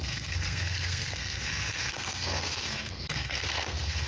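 Fingers rubbing, scratching and crinkling a parcel wrapped in plastic bubble wrap, with scattered crackles and small clicks over a low handling rumble.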